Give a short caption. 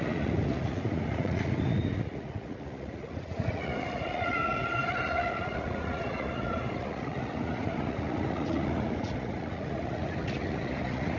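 Intercity coach's diesel engine running as the bus pulls away and drives past.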